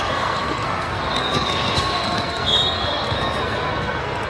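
A basketball bouncing on a gym court over steady hall noise, with scattered knocks and a few short high squeaks.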